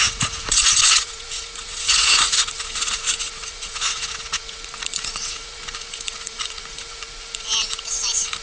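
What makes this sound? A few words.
footsteps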